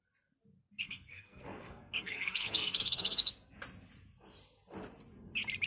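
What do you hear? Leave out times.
A caged flamboyan (Horsfield's babbler) singing two loud, very rapid rattling trills.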